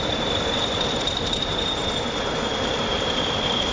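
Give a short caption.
English Electric Class 40 and Class 33 diesel locomotives pulling slowly away, their engines running under power, with a steady high-pitched whistle that drifts slowly up and down in pitch.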